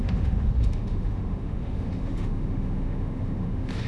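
Steady low rumble of a Mercedes-Benz car on the move, engine and road noise heard from inside the cabin.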